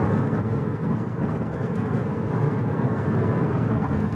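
Steady road and tyre noise inside the cabin of an electric car driving at speed: a constant low rumble with no engine note.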